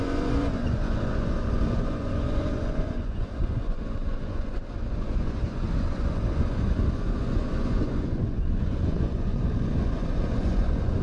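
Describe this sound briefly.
KTM Duke motorcycle's single-cylinder engine running at road speed under heavy wind rumble on the camera microphone.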